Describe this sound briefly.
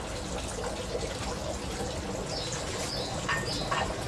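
Thin stream of water pouring steadily from a metal spout into a stone water basin at a Shinto shrine's purification fountain, trickling and splashing without a break.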